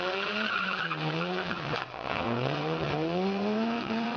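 Rally car engine revving hard as the car slides through a gravel corner. The revs rise and fall, drop sharply about two seconds in, then climb steadily again, over the hiss of tyres sliding on gravel.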